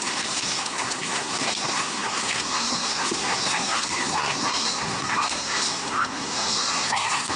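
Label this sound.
puppy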